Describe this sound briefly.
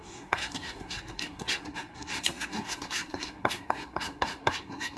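A coin scratching the coating off a paper scratch-off lottery ticket in quick, rapid strokes.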